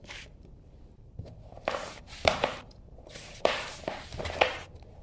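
Paper and plastic sheets being handled and slid on a desk: two spells of rustling, each with several sharp clicks and taps, about a second apart.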